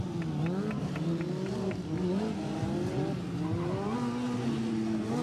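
Stunt motorcycle engine revving, its pitch rising and falling again and again, then held steadier and a little higher near the end.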